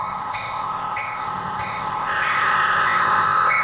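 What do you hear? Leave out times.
HO-scale model diesel locomotive sound decoder running and growing louder as it approaches.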